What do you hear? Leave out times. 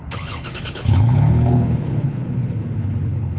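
Toyota Tacoma 3.5-litre V6 cold-starting, heard at the single tailpipe: the starter cranks briefly.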